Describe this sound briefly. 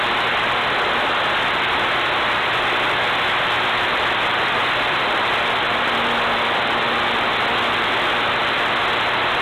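Small aircraft in flight, heard from a camera on board: a steady loud rush of engine, propeller and wind noise, with faint humming engine tones that swell a few times.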